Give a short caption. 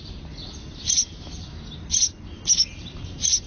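House sparrows chirping.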